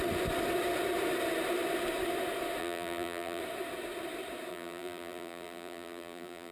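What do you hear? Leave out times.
A rocket motor heard from a camera riding on the rocket.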